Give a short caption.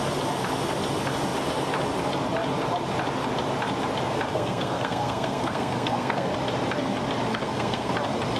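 Horizontal stationary steam engine running steadily, steam hissing from around its cylinder and valve gear.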